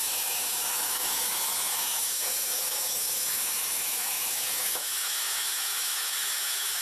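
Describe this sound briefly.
CNC plasma cutter's torch cutting 3 mm steel plate, with a loud, steady hiss of the arc and cutting air.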